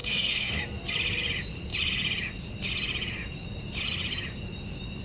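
An animal calling five times, each call a loud buzzy trill about half a second long, roughly a second apart. Under it runs the steady high drone of crickets.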